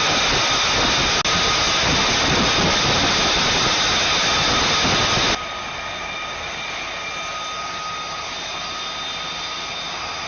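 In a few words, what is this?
jet engine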